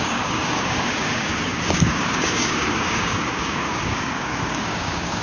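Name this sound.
road traffic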